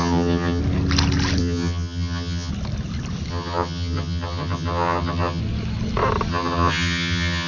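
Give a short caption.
A boat's electric trolling motor hums steadily.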